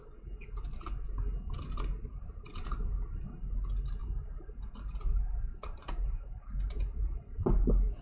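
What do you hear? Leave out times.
A stack of Panini Prizm basketball trading cards being slid one behind another in the hands.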